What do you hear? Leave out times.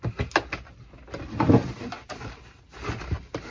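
Plastic divider being worked into the slots of a plastic divided storage box: irregular clicks, knocks and short scrapes.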